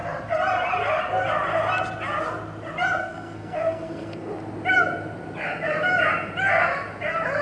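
A pack of rabbit dogs baying and yelping, many calls overlapping, while they run a rabbit on the scent. The calls go quieter for a moment around the middle.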